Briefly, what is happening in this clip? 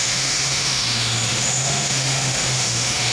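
Modified-class pulling tractor's engine at full power, dragging the weight sled down the track, with a high steady whine over the engine note.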